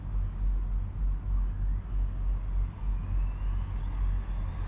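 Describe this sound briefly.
Low, uneven rumble of wind on the microphone.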